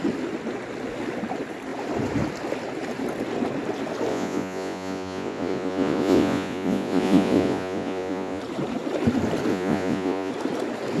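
Small sea waves washing against shore rocks, a steady rushing with some wind on the microphone.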